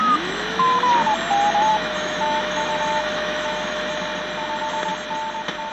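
Radio static: a steady hiss with whistling tones gliding in pitch, one falling and one rising, that settles into a steady whistle. Over it, a higher tone beeps on and off in short and long pulses.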